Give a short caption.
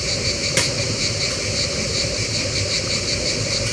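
A steady chorus of insects shrilling, a dense high pulsing buzz.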